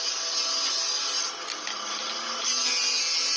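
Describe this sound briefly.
Stone-cutting saw machinery running steadily with a grinding whine, its sound changing abruptly several times.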